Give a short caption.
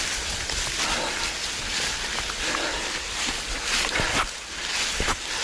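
Full-suspension Canyon Lux Trail mountain bike riding over a leaf-covered forest trail: tyres rolling through dry leaves with rattles and knocks from the bike, and wind buffeting the microphone. The rider's heavy breathing comes through at times.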